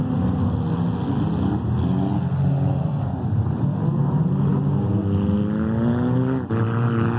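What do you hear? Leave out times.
Demolition derby cars' engines revving hard, several at once, their pitch climbing and falling in long sweeps.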